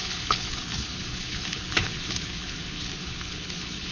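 A wooden spatula scraping and tapping in a skillet of cooked grouper meat and onions, a few short scrapes, over a faint steady sizzle from the hot pan.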